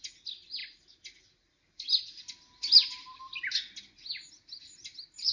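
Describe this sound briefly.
Songbirds chirping.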